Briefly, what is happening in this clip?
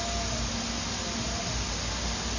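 MultiCam MG Series CNC router and its dust extraction running: a steady rushing of air with a faint low hum underneath.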